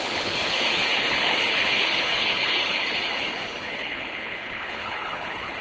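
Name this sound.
hiss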